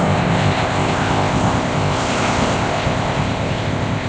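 Betts vertical turret lathe with a 108-inch table running while boring: a steady, loud rushing machine noise with a low hum underneath.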